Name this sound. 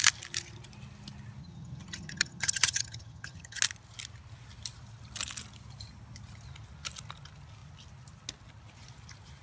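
bark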